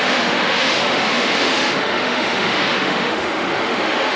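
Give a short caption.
Oxy-fuel cutting torch blowing a steady roar as it cuts the steel brake assembly off an axle hub.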